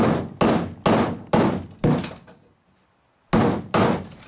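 Rubber mallet striking the end of a homemade prying tool driven under the end cap at the stern of a wooden canoe, working the cap loose. About seven blows, roughly two a second, with a short pause after the fifth.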